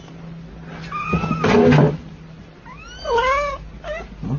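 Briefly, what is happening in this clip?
A cat mewing: about five short, high calls that rise and fall in pitch.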